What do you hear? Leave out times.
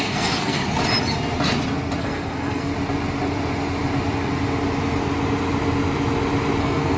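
Crawler excavators' diesel engines running steadily with a constant hydraulic whine.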